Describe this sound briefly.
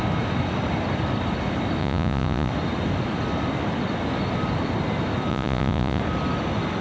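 Steady low rumble of distant industrial machinery.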